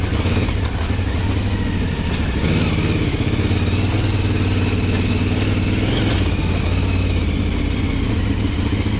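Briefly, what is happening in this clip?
Motorcycle engine running as it is ridden, its note rising and falling with the throttle, with wind and riding noise on the microphone.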